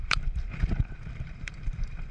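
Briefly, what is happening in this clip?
Mountain bike descending dirt singletrack at speed: wind buffeting the microphone and tyres rolling over dirt and stones, with a few sharp clatters from the bike over bumps.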